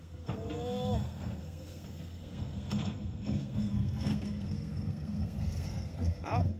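SANY SY205C hydraulic excavator working under load, its diesel engine running steadily as the bucket digs into hard weathered rock, with a few knocks of rock against the bucket.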